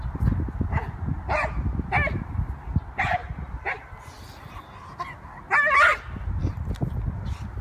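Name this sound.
dog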